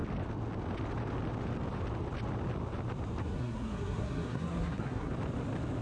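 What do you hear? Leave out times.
Race car engine running steadily at speed, heard onboard, with heavy wind noise buffeting the microphone over a constant low drone.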